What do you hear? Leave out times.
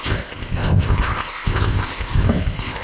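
2017 Liv Pique 3 mountain bike riding over dirt singletrack: a steady rumble of tyres and rattling bike, with uneven jolts.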